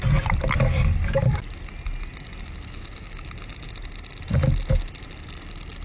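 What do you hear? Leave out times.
Muffled underwater water noise picked up by a submerged camera.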